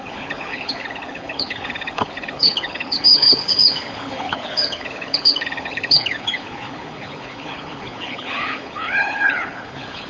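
Jungle babblers calling: a run of short, sharp squeaky chirps in the first half, then a few short arched calls a little later.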